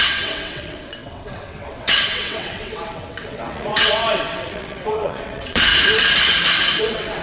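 Loaded barbell with small steel plates, bumper plates and clips clanking: four sharp metallic clanks about two seconds apart, each ringing briefly, then a quick run of rattling knocks about five and a half seconds in.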